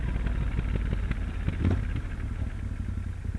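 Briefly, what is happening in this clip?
Moto Guzzi Stelvio NTX's V-twin engine running steadily at low speed on a gravel track, heard from the rider's helmet.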